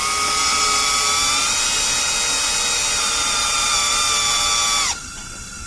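Cordless drill/driver running in reverse, backing the plastic spring adjustment button out of a gas regulator to lower its outlet pressure: a steady motor whine that rises slightly in pitch at first, then holds and stops suddenly about five seconds in.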